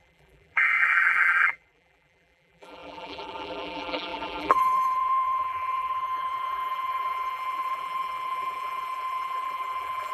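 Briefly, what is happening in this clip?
Emergency Alert System tones on an FM broadcast.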